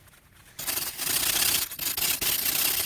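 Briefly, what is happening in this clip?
Power-driven wire cup brush scouring rust off a crosscut saw's small metal handle fittings held against it.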